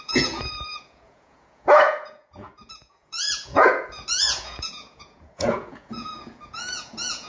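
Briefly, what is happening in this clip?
A dog barking in short bursts, mixed with repeated high-pitched squeaks from a squeaky toy chicken that he is playing with.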